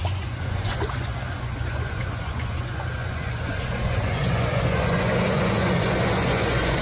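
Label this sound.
car engine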